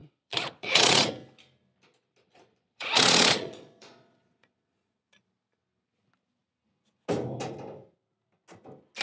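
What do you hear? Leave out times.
Bolts being done up by hand inside the vehicle: short runs of ratchet clicks, broken by a few loud knocks and clunks of tool and metal.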